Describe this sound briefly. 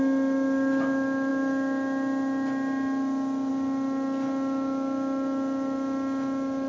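A steady hum on one pitch with overtones, unchanging throughout.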